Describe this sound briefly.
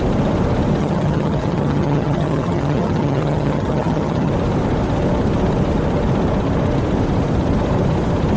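Diesel engines of a U-boat engine room running in a steady, dense drone, mostly deep rumble with a fainter hiss above it.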